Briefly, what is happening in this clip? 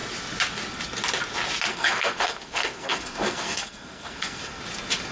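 Disposable exam gloves being pulled onto the hands.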